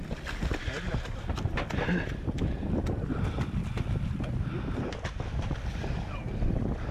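Wind buffeting the microphone in a steady low rumble, with many small clicks and knocks of handling, and faint voices in the background.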